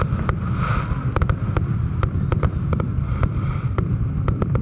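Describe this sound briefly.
Aerial fireworks bursting: a string of sharp bangs and crackles throughout.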